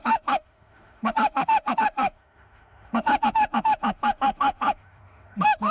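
Hand-held goose call blown in quick runs of short, clipped honks and clucks, about six a second, in four bursts with short pauses between them, calling circling geese toward the decoys.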